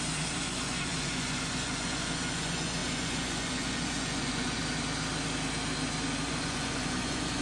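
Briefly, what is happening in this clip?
Wood-Mizer LT28 band sawmill running steadily, its engine driving the band blade through a large white pine log.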